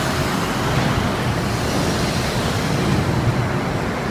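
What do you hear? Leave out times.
Steady low rumble of fire truck engines running at the fire scene, with general street noise.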